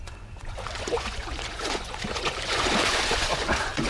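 Water splashing and sloshing as a hooked channel catfish thrashes at the surface and is scooped into a landing net. It builds to its loudest about three seconds in, with a single sharp knock near the end.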